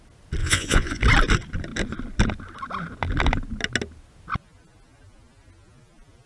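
Irregular knocks and scraping against an underwater camera housing as a pike strikes the towed swimbait and thrashes, stopping about four and a half seconds in.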